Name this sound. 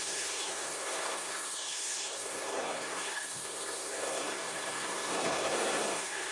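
vacuum cleaner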